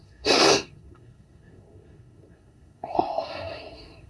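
A man sneezes once, a single short sharp burst about half a second in. A much fainter short sound follows about three seconds in.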